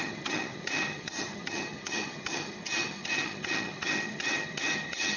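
Hand hammer striking a red-hot bottle opener on an anvil in a steady rhythm, about two and a half blows a second. Each blow leaves the anvil ringing. The smith is hammering a chamfer onto the edge of the opener.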